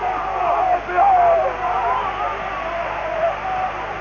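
A male sports commentator's excited shouting in long, drawn-out cries, celebrating the title-winning penalty, over a steady background din.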